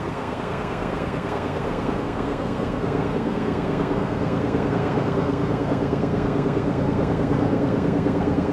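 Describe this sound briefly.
Boat engine running steadily with a rush of water.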